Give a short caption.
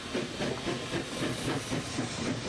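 Steam tank locomotive and its coaches running along the track, wheels clattering over the rail joints.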